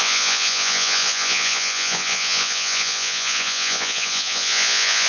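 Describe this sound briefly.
Butterflied milkfish (dinaing na bangus) frying in hot oil in a pan, a continuous sizzle with many small crackling pops.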